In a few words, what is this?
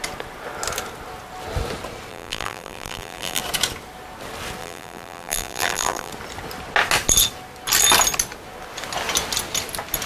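screwdriver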